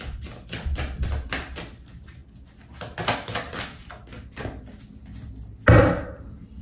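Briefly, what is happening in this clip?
A deck of tarot cards being shuffled by hand.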